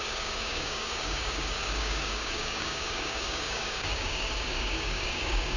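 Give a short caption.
Wuxn WXR 3D printer running mid-print: the steady humming hiss of its cooling fans, with a low, uneven rumble underneath from the moving print head and bed. Not silent, but moderately quiet.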